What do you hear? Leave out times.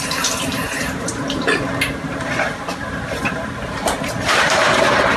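Urine from a catheter night bag draining through its tube into a toilet bowl, liquid trickling into the water.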